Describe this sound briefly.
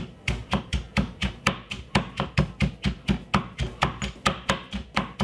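Pestle pounding onion, garlic, thyme and spring onion in a mortar.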